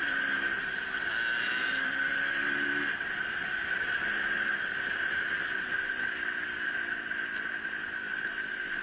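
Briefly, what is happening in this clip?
Small dirt bike's engine running while riding, its note rising and falling.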